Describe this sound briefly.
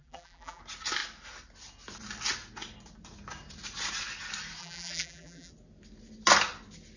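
Cardboard smartphone packaging and paper leaflets being handled: light scraping and rustling as card slides against card.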